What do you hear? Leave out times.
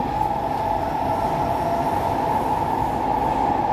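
Interior noise of an SMRT C151A metro train car running along the line: a steady rumble and rail noise with a strong mid-pitched hum.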